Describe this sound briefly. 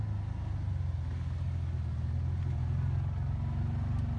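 Off-road side-by-side engine running steadily, heard from on board: a low drone that rises and falls slightly in pitch as the vehicle crawls along a muddy track.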